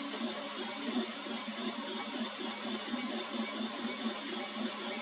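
Ortur 4 FDM 3D printer running as it prints a PLA part: its stepper motors move the hot end and bed with a shifting hum and a thin high whine.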